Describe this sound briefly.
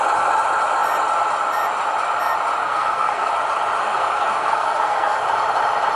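Model Class 60 diesel locomotive creeping slowly along the track, with a steady diesel engine sound as if from a small speaker, over a light rattle of the model running on the rails.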